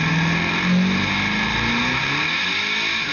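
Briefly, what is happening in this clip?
Twin-turbo V8 of a Hennessey VR1200 coupe running hard on a chassis dyno.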